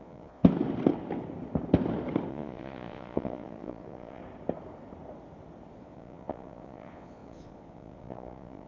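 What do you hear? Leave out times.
Fireworks going off.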